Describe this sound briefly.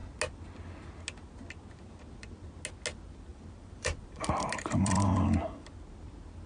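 Lock pick and tension wrench working inside a 5-pin Medeco cylinder: scattered small metallic clicks as the pins are lifted and turned.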